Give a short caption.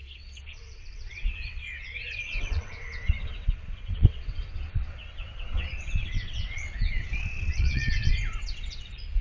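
Small birds chirping and singing throughout, with repeated low rumbling thumps that come and go and are the loudest sounds.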